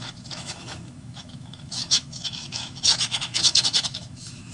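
Fine-tip glue bottle nozzle scratching lightly across cardstock as glue is laid along a paper tab, in faint short strokes with a quicker run of them about three seconds in.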